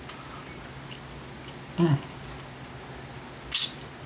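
Close-up eating sounds of a man working through crab legs: a few faint clicks, a short murmured "mm" of relish about halfway, and near the end a brief, sharp hiss, the loudest sound here.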